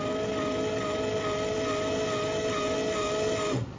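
Linear actuator's DC motor running as the actuator retracts: a steady whine of a few fixed tones with a hiss above it. It cuts off suddenly near the end as the actuator stops on its commanded position.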